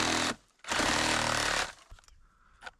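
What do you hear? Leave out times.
Power saw cutting branches from a fallen tree: the motor runs under load in a few bursts.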